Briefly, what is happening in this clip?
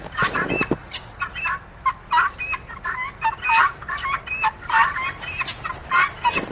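A trio of guinea hens calling.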